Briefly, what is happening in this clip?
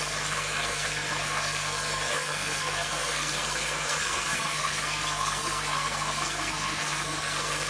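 Aquarium filter equipment running: a steady low hum under a constant watery trickle and hiss.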